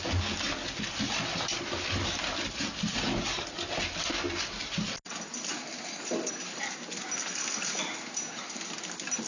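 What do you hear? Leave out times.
Small dogs chasing their own leashes: dog vocal sounds over many quick clicks and knocks.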